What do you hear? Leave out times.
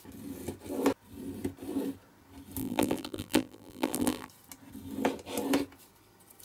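Craft knife cutting and scraping through thin printed card on a cutting mat, with a run of short scratchy strokes and the card tapping and rustling as it is handled.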